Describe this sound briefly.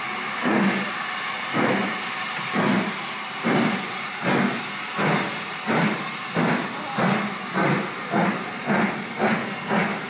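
Steam locomotive pulling away, its exhaust chuffing over a steady steam hiss.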